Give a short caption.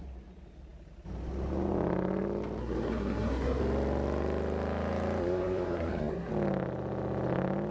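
Vehicle engines revving hard during a kinetic-rope snow recovery: the off-road recovery rig and the stuck Dodge Ram pickup throttle up and down, their tires spinning in deep snow. The engine note rises and falls repeatedly, and changes abruptly several times.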